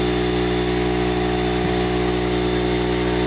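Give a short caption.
Workshop air compressor running steadily with a loud motor hum, feeding the air line.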